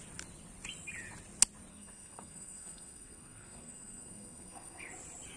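A few light metallic clicks from a .32 bore revolver being handled, with one sharp click a little over a second in. Birds chirp briefly twice in the background.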